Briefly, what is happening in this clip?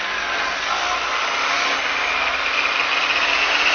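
Angle grinder with a cutting disc cutting into an iron bloom: a steady whine of the motor over the hiss of the disc grinding through the metal.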